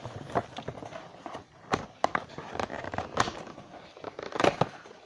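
Cardboard box with a clear plastic window being handled and pried open at its taped end: irregular crackles, clicks and crinkles of card and plastic.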